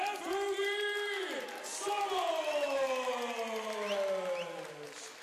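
A ring announcer's voice over the hall's public-address system, calling out in two long drawn-out calls, the second sliding slowly down in pitch for about three seconds, as in announcing a fight result. Crowd cheering and applause run underneath.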